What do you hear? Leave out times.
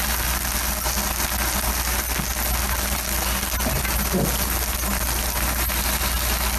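Takoyaki batter of okonomiyaki flour and shredded cabbage sizzling steadily in the wells of a hot takoyaki plate. A few light taps of the bamboo skewer turning the balls can be heard now and then.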